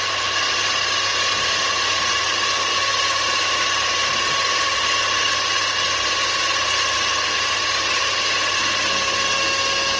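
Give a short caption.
Mini lathe starting up after a couple of knocks.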